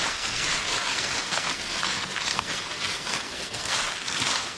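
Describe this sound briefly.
Footsteps of several people walking through thick dry leaf litter, the leaves crunching and crackling underfoot in a steady, dense rustle.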